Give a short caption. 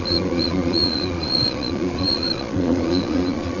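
Amtrak passenger train running along the track.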